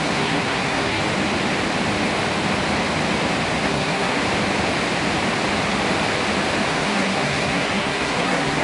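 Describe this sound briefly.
Steady rainfall, an even hiss of rain coming down on leafy trees.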